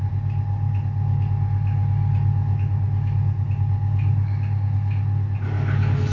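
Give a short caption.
1968 Scharpf Elektronica 2920 washing machine running a 95 °C boil wash.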